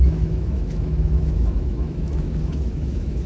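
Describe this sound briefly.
Jet airliner cabin noise as the plane rolls along the ground after landing.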